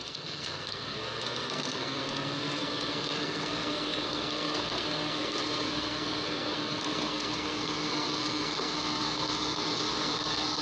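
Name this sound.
truck engine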